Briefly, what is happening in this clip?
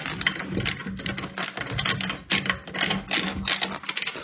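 Hand socket ratchet on an extension bar clicking rapidly in runs.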